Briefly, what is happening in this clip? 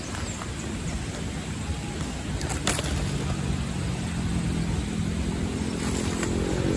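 A distant engine running.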